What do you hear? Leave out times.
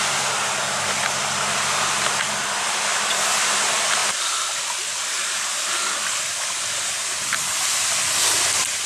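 Land Rover Discovery engine running at low revs as the 4x4 wades through a shallow river, over the steady rush of flowing water.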